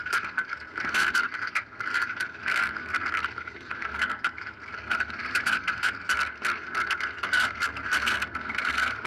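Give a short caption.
Rally car's engine running hard on a gravel stage, heard from inside the cabin, with a dense patter of stones and gravel clattering against the car's underside.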